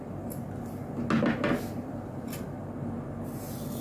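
Small hard objects knocking on a tabletop as craft tools are handled: a quick cluster of clacks about one and a half seconds in, then a faint rustle near the end.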